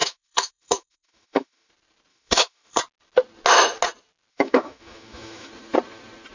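A ceiling fan's metal end cover being knocked with a piece of wood, about a dozen light, irregular taps over five seconds and one more a little later, to seat the cover evenly onto the motor body.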